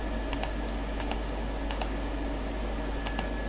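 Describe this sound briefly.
Computer mouse button clicking as checkboxes are ticked.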